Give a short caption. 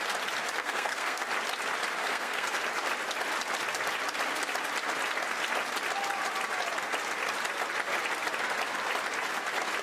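Theatre audience applauding, a dense, even clapping that holds steady throughout.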